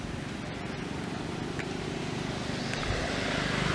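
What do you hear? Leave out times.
A motor vehicle passing by.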